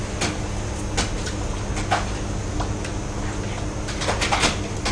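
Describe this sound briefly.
Scattered soft taps, clicks and rustles from a person using sign language: hands meeting and clothing moving. They are heard over a steady low hum.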